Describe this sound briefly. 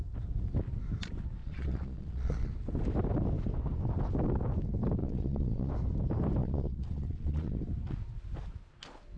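Wind buffeting the microphone on an exposed mountain trail, with footsteps crunching on rocks and gravel.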